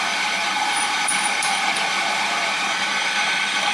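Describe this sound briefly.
Mini lathe running steadily, its motor and drive giving a steady whine, while a turning tool cuts brass rod. A few sharp ticks are scattered through it.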